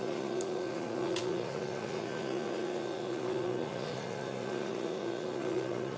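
Juki industrial sewing machine's electric motor running with a steady hum, with a couple of faint clicks about a second in.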